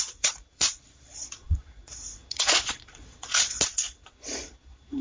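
Metal tape measure handled and extended, giving a series of irregular sharp clicks and short scraping rattles, with one dull thump just before the two-second mark.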